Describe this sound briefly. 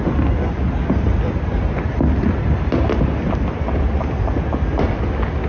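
Distant fireworks popping and cracking at irregular intervals over a steady low rumble.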